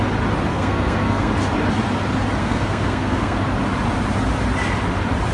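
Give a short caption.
Steady urban street noise: a continuous low rumble and hiss with no distinct events standing out.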